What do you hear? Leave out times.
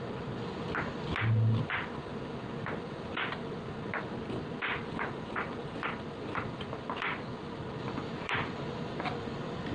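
Kitchen knife chopping sweet potato into cubes on a plastic cutting board.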